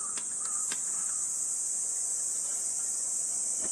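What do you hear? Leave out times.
Steady, high-pitched insect chorus.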